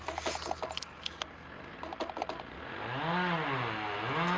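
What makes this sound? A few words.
chainsaw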